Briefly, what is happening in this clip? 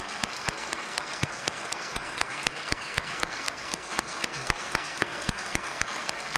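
An audience applauding: steady, dense clapping of many hands that keeps going without a break.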